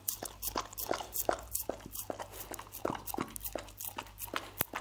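A dog licking honey off a wooden board, close up: quick wet licking and smacking clicks of the tongue and lips, several a second and uneven.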